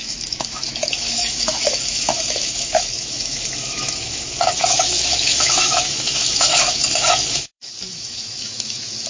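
Chopped green chillies sizzling in hot oil in a steel pot, stirred with a metal spoon that clicks and scrapes against the pot. The sizzle stops briefly about seven seconds in, then goes on.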